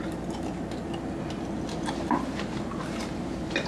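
A person chewing a sticky, chewy cuttlefish-and-peanut brittle snack with closed mouth: faint wet mouth clicks, a sharper click a little over two seconds in and another near the end.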